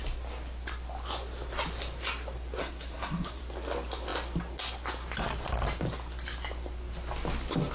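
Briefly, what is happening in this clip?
Close-up mouth sounds of chewing crispy fried chicken: a steady run of small wet clicks and crunches.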